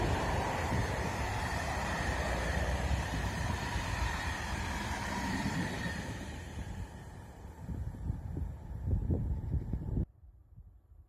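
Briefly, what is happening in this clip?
Mixed freight train hauled by two BB 27000 electric locomotives in multiple passing through at speed.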